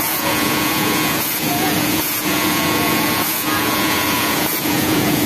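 Industrial overlock sewing machines running on a garment-factory floor, a steady mechanical whirring din with a faint steady hum, and people talking in the background.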